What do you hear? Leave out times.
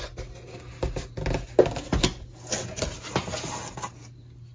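Close handling noise.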